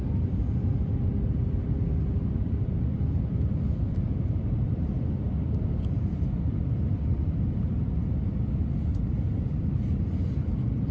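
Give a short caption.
Steady low rumble inside the cabin of an easyJet Airbus A320-family airliner on approach, from the jet engines and the airflow past the fuselage, heard from a window seat over the wing.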